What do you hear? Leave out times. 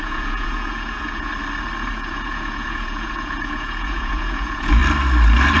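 Race car engine heard from the open cockpit. It starts as a steady rush.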